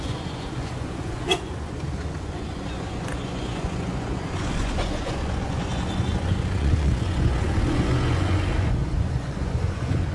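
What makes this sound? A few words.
car traffic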